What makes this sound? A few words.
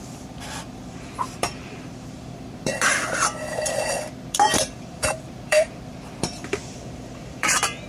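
pouring water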